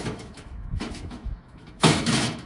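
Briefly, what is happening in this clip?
Small pebbles on top of a metal stove scraped and rubbed by hand as they are spread flat, in a series of gritty strokes.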